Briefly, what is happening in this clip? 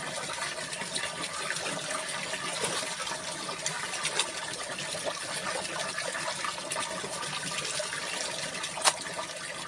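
Water splashing and sloshing in plastic tubs as clothes are washed by hand, with a few sharp knocks standing out.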